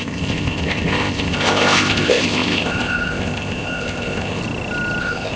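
A hooked grass carp splashing at the surface close to the bank, loudest about one and a half to two and a half seconds in with a sharp slap, over a steady high-pitched tone and a low outdoor rumble.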